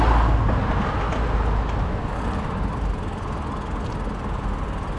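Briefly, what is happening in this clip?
City street traffic heard from a moving bicycle.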